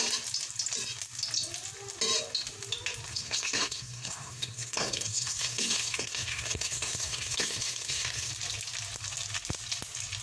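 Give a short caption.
Dried danggit (rabbitfish) sizzling in hot oil in a metal wok, with a slotted spatula scraping and tapping against the pan as the fish are turned.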